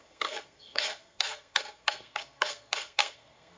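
Kitchen knife scraping chopped plantain leaves off a wooden cutting board into a plastic bowl: about ten quick, sharp strokes, two to three a second. A couple of knocks near the end as the board is set down on the table.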